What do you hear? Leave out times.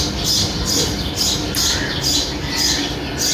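Embroidery needle and thread pulled through fabric stretched taut in a hoop: a string of short scratchy rasps.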